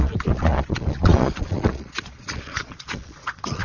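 Running footsteps over dry leaves and grass, an irregular patter of footfalls, with rumbling handling and wind noise on the phone's microphone, loudest about a second in.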